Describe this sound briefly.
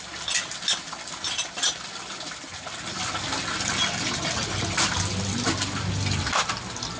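Hand laundry at a cast-iron hand water pump: water splashing and sloshing in a plastic basin as clothes are scrubbed, and water gushing from the pump spout into the basin while the handle is worked, with many short sharp clanks and knocks.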